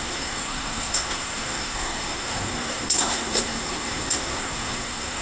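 Metal spoons and forks clinking against bowls as people eat, in about half a dozen short sharp clinks, several close together about three seconds in.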